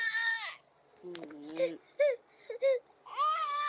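A toddler crying: two high-pitched wails, one at the start and one near the end, with shorter, lower voice sounds in between.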